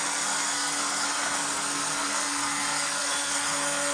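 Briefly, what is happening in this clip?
Scattered light clicks and knocks.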